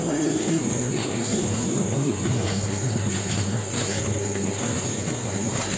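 Crickets trilling steadily in one continuous high-pitched shrill, over a faint low hum and scattered soft clicks.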